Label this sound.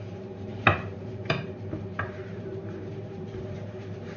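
rolling pin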